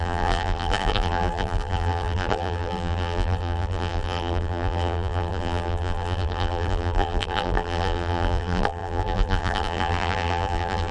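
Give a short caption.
Mountain bike riding fast down a dirt singletrack, heard through a camera mounted on the bike or rider: steady wind buffeting on the microphone and tyre rumble, with the bike rattling and knocking many times over the rough ground.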